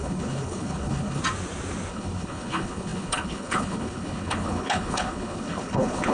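Light clicks and taps of the painted pressed-steel cab of a Tonka pickup being fitted onto its matching floor piece: about ten irregular clicks starting a second in, the loudest a knock about five and a half seconds in.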